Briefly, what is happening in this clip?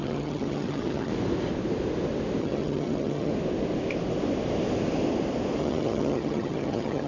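Ocean surf breaking and washing up the beach in a steady rush of foam, with wind buffeting the microphone.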